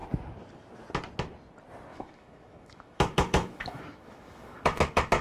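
Sharp knocks and clatters of a measuring cup tapping against a plastic mixing bowl as shortening is emptied into the flour: a couple of knocks about a second in, then quick flurries of several knocks about three seconds in and again about five seconds in.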